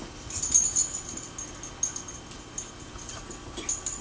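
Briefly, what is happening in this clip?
Two small dogs, a papillon and a miniature pinscher, tussling over a toy hamburger, with faint, scattered high squeaks and light scuffling and bumps.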